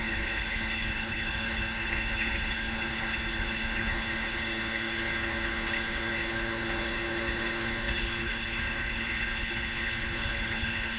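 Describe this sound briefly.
Fantic TI sports moped's 50cc two-stroke engine running steadily at cruising speed, picked up from on board.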